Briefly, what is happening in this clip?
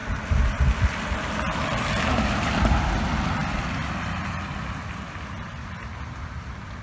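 Minivan driving past on a wet road, its tyres hissing on the water.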